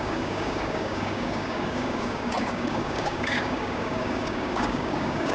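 A handful of light clicks and taps as a spoon and plastic spice jars knock against small glass bowls while spices are measured out, over a steady background hum.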